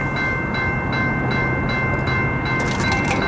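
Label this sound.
crossing bell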